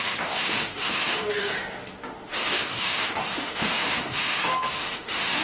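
Rhythmic rasping strokes, about two a second, like a tool or hard object worked back and forth, with a short lull about two seconds in.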